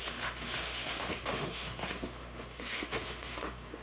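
Sheets of paper and a cardboard folder being handled: soft rustling with a scattering of light taps and clicks.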